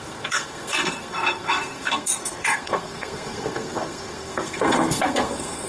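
Steel wrench clinking against the generator head's belt pulley and nut as it is worked on: irregular light metallic clinks and taps, with a quick cluster of them a little past the middle.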